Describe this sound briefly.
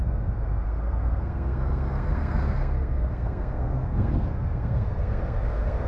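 Car driving along a road, heard from inside: a steady low rumble of engine and tyres, with a faint engine note that drifts up and down with speed and a few brief swells of road noise.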